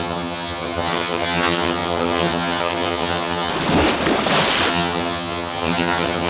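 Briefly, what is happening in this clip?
Recorded ocean surf ambience.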